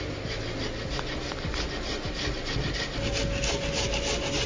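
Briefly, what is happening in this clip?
Boiled potato being grated on a plastic hand grater.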